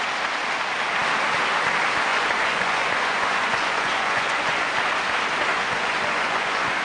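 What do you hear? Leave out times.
Large audience applauding long and steadily after a lecture ends.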